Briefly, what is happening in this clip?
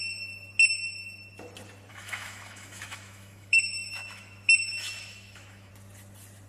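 Desktop omnidirectional barcode scanner beeping on each successful read.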